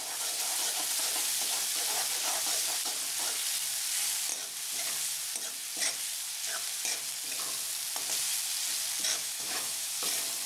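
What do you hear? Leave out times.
Spice paste sizzling in hot oil in an aluminium kadai, with a metal spoon scraping and clinking against the pan as it is stirred.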